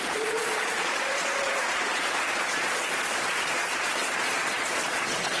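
Audience applauding, a dense steady clapping from a large seated crowd.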